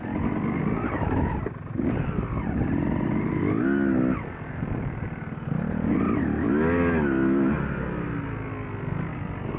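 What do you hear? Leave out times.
Yamaha YZ250 two-stroke dirt bike engine revving up and down in repeated throttle bursts, with lower steady running between them.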